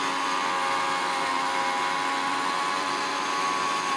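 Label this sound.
blender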